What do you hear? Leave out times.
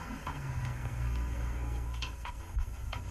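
Scattered light clicks and taps as the retaining clips that hold a screen in a storm door are fitted.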